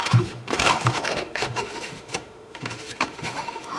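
A paper shopping bag rustling and crinkling as a hand rummages inside it. The rustles come in irregular bursts, with a quieter lull about halfway through.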